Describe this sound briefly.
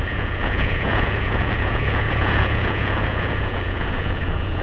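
Motorcycle engine heard from on board.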